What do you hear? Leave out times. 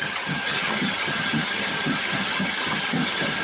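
Hand-cranked wooden winnowing machine running.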